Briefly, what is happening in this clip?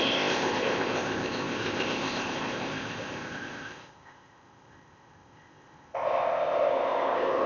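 Norfolk Southern freight locomotive's multi-note horn sounds two long blasts.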